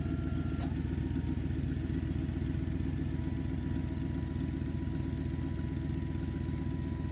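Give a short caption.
The Chevrolet 3500 pickup's engine runs steadily while the sprayer's boom is folded up, with a thin whine over the engine noise.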